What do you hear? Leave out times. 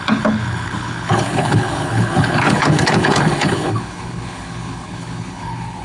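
A single sharp click.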